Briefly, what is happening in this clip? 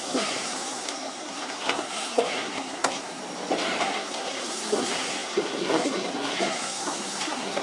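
DR class 35.10 steam locomotive (35 1097-1) moving slowly: steam hissing from near the cylinders, with irregular clanks and knocks from the running gear and wheels on the track, and a steady low hum.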